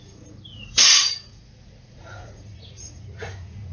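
A loaded barbell dropped from hip height onto the gym floor: one loud impact about a second in, with a brief rattling decay.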